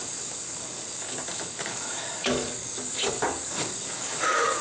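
Loosened cast-iron engine manifold being shifted by hand: a sharp metal click about halfway through, two lighter ticks just after, and a short scraping clunk near the end, over a steady high-pitched hiss.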